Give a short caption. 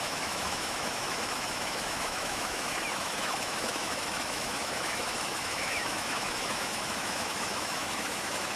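Steady rush of running water, even throughout, with a thin steady high tone above it and a few faint short chirps.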